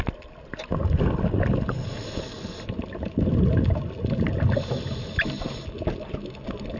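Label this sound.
scuba regulator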